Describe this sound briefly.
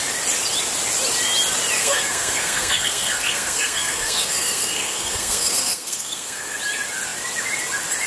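Many caged white-rumped shamas (murai batu) singing against each other in a songbird contest: a dense, continuous chorus of overlapping whistles, trills and chirps.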